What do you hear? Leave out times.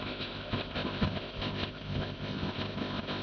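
Motorcycle engine and wind rush heard from the rider's own bike as it accelerates from about 25 km/h to road speed.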